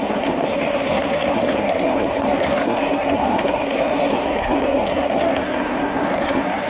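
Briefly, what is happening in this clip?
Chips deep-frying in hot oil in a steel pot on a gas canister stove.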